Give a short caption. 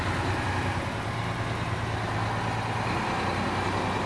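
Big rig truck's diesel engine running steadily, heard from inside the cab, already warmed up.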